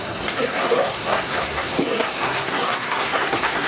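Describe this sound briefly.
Water gushing and splashing as a mesh basket of freshly boiled udon noodles is worked by hand in a sink of water, rinsing the noodles.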